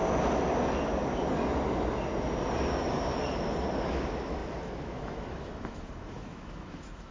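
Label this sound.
train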